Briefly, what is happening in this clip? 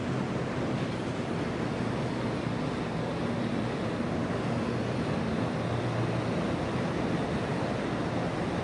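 Steady roar of a fast mountain river rushing over boulders in white-water rapids.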